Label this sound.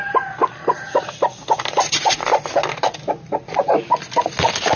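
hen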